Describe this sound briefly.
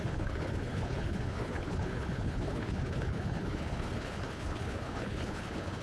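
Steady rush of running water, an even noise that holds through the whole stretch.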